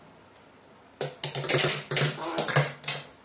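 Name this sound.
crow beak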